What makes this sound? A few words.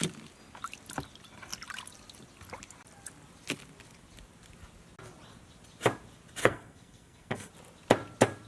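cleaver chopping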